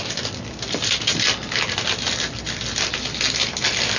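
Foil trading-card packs crinkling and rustling as they are pulled out of the hobby boxes and handled: a dense run of quick crackles, busiest from about a second in.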